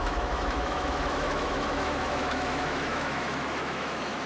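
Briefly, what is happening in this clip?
M270 MLRS tracked rocket launchers driving, their diesel engines and tracks making a heavy rumble.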